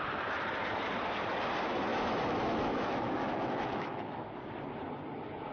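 Formation of four Northrop NF-5 fighter jets passing, their twin J85 turbojets making a loud jet roar. The high hiss drops away abruptly about three and a half seconds in and the roar fades as the jets climb away.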